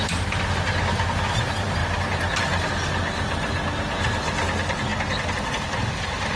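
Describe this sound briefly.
Heavy diesel machinery running steadily with a low hum.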